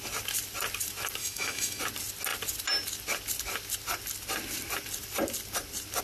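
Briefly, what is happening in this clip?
Steel nut being spun off a threaded stud by gloved fingers: a run of faint metallic ticks and scrapes from the threads.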